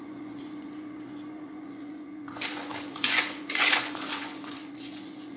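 Roasted chickpeas being tossed by hand on a foil-lined baking sheet: the foil crinkles and the chickpeas rustle in a few short bursts, starting about two and a half seconds in, over a faint steady hum.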